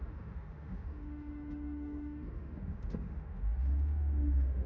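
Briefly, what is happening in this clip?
Car driving on city streets: a steady low engine and road rumble.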